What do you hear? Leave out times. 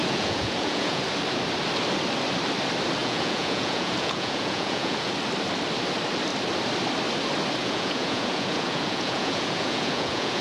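Whitewater rapid on a creek: a steady, unbroken rush of churning water pouring over and around rocks.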